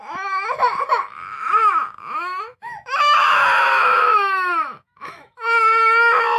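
Toddler crying: a run of short, broken cries, then a long wail about two and a half seconds in, and another long cry starting near the end.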